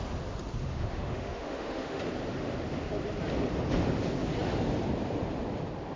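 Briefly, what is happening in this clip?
Rough sea surf breaking and washing against the boulders of a rock breakwater, with wind buffeting the microphone.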